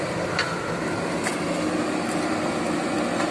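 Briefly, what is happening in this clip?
JCB 3DX backhoe loader's diesel engine running steadily under load as the backhoe digs and swings its bucket.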